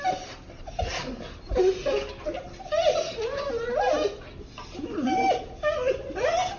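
Dog whining: a string of short whimpers that slide up and down in pitch, with brief breaks between them.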